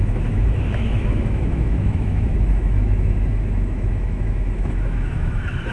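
Steady low rumble of a car driving, road and engine noise as picked up by a dashcam.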